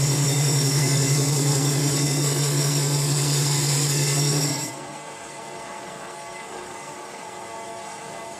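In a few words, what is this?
lathe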